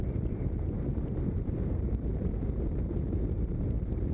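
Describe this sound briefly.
Wind rushing over the microphone of a camera worn by a paraglider pilot in flight: a steady low rumble.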